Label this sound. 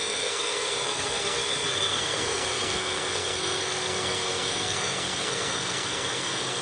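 chainsaw mortiser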